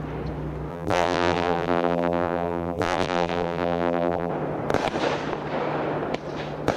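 Royal Fireworks 'China By Night' fireworks cake firing shots about every two seconds, five sharp bangs in all, the last two close together. Each bang is followed by a second or more of crackle as the stars break.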